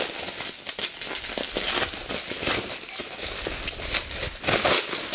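Plastic bubble wrap crinkling and rustling as hands pull it apart and peel it off a lightsaber hilt, with irregular crackles throughout.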